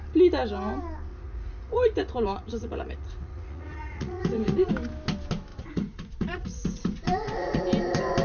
Quartier des Bruyères, Ottignies-Louvain-la-Neuve, Belgique - Escalpade school
Escalpade school is a place intended for children who have intellectual disability, learning disability and physical deficiency. This school do Bobath NDT re-education (Neuro Developpemental Treatment).
This recording is a course. A professor explains where to wear socks and panties. She shows the wrong places : on the hands, on the head, in aim children physically understand the place is wrong.
Ottignies-Louvain-la-Neuve, Belgium